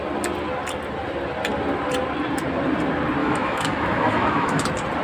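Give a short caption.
A person chewing and smacking their lips while eating chicken feet and cassava, close to the microphone: a run of small, irregular mouth clicks over a steady background hum.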